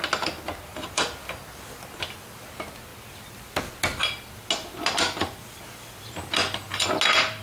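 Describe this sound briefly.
Steel tire iron clinking and scraping on the wheel's lug nuts as each nut is fitted and snugged up in turn. Irregular sharp metallic clicks come in small clusters.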